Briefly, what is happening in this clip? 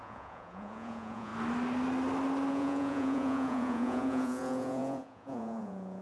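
Historic rally cars passing one after another at full throttle, engines revving hard with rising pitch and sudden drops at gear changes. The sound jumps abruptly from one car to the next several times.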